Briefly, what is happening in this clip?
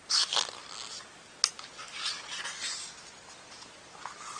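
Pages of a small hardcover book being turned by hand: paper rustling in short bursts.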